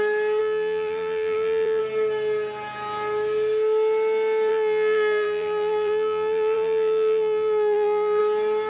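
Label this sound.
siren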